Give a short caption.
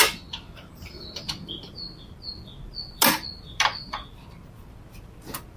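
Scattered sharp clicks and knocks.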